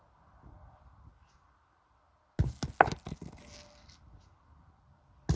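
Steel pétanque boules striking: two sudden sharp impacts, one a little under three seconds in and another near the end, each followed by a short clatter.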